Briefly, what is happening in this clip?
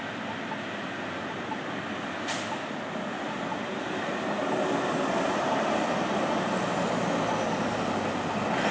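Fire engine driving past with its siren winding slowly up and down over the engine and road noise.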